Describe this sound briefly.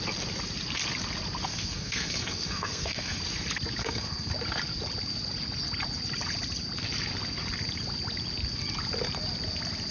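Wading and groping through shallow muddy floodwater: repeated small splashes and sloshes from feet and hands in water and mud. Under them runs a steady high insect drone.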